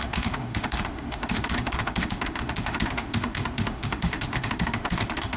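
Rapid typing on a computer keyboard: a dense, irregular run of key clicks, several a second, that stops abruptly near the end.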